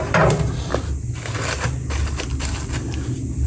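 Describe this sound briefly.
Kitchen handling sounds.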